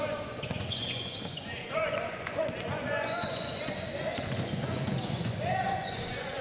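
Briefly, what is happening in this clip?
Basketball game in a large gym, echoing: the ball bounces on the hardwood floor, short high squeaks come and go, and voices of players and spectators call out throughout.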